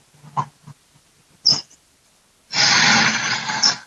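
A woman exhaling audibly, one soft sigh lasting about a second near the end, after a single short click about halfway through; the call's noise gate leaves dead silence between sounds.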